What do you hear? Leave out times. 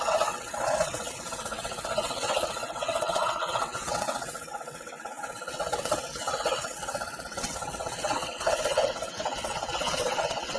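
Scroll saw running, its fine blade reciprocating and cutting through plywood in a steady mechanical buzz.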